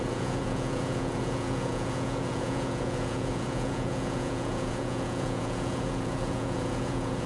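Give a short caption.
Router running steadily with an upcut spiral bit in a pin-router setup, flush-trimming a plywood piece against a template.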